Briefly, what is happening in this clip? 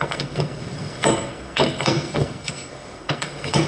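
Ratchet and socket clicking on the rear hub nut as it is unscrewed from the stub axle, with scattered sharp metallic clinks and knocks.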